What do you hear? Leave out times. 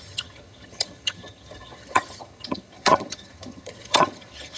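Cleaver chopping grilled duck on a wooden chopping block.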